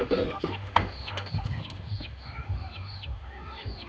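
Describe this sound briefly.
Chickens calling.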